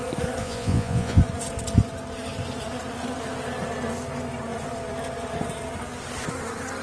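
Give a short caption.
Honeybees humming in an open hive, a steady drone.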